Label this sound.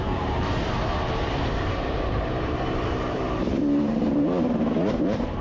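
dirt bike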